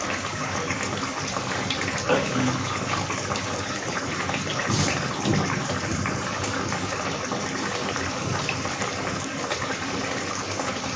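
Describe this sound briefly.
Chicken curry gravy simmering in a kadai: faint, steady bubbling with small pops.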